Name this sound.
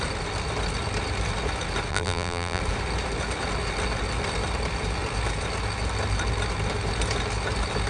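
lathe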